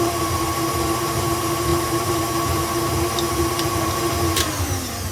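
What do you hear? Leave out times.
KitchenAid tilt-head stand mixer with the wire whip, its motor whining steadily as it beats grated parmesan into an egg-yolk Caesar dressing.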